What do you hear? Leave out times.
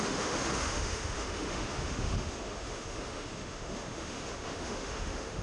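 Small ocean waves washing and lapping against the boulders of a rock jetty.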